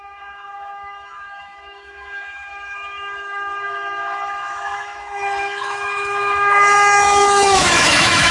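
Horn of an oncoming Indian Railways electric locomotive, held continuously and growing louder as it approaches, its pitch dropping slightly as it passes about seven and a half seconds in. Then the loud rush and rattle of its coaches passing close alongside, heard from the open door of a fast-moving train.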